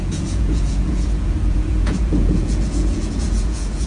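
Dry-erase marker writing a word on a whiteboard: a run of short, faint strokes over a steady low room hum.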